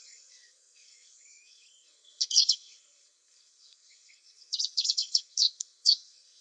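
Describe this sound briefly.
Birds chirping.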